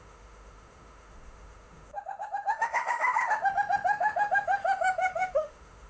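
Civet in heat giving its mating call: a rapid series of short pitched notes, about eight a second, for about three and a half seconds. The notes rise slightly in pitch, then fall toward the end before the call stops abruptly.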